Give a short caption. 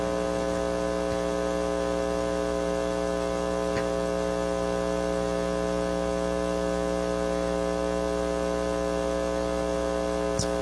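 Steady electrical mains hum, a constant tone with many overtones from the sound system.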